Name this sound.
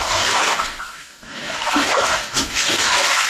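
water splashing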